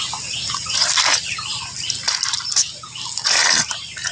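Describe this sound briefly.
Wet squelching and clicking of hands pressing a raw pork, onion and chilli mixture down into a green bamboo tube, with small birds chirping in the background.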